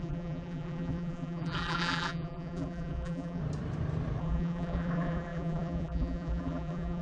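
Blue-and-yellow macaws giving two short, harsh squawks, one about two seconds in and one near the end, over a steady low rumble.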